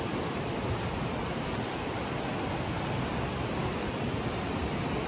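Steady rush of a rocky stream cascading down a small waterfall.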